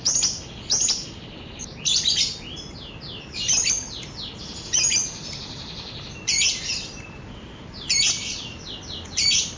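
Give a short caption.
Lovebird calling: a string of sharp, high chirps, each a quick run of clicks, over a steady hiss.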